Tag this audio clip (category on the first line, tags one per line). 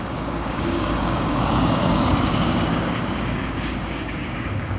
Sound effects > Vehicles
vehicle
tampere
rain